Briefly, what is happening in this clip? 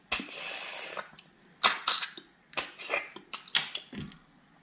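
Close-miked eating sounds: a run of short, wet mouth clicks and lip smacks as food is chewed and fingers are sucked.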